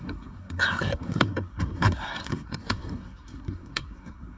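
A few short clicks and knocks from a plastic push-in trim clip being pressed into a car's interior side panel, with light rubbing and handling of the plastic trim.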